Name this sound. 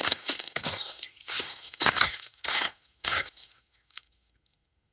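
trowel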